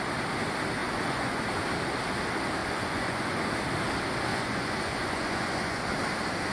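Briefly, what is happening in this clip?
Floodwater rushing, a steady loud wash of noise.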